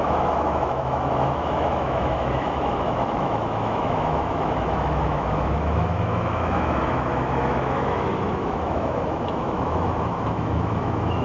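Steady, loud low rumble with a wavering hum underneath it.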